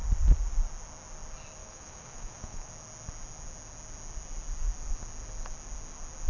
Sound effects > Animals
Cicada buzz recorded with ZoomH4essential portable recorder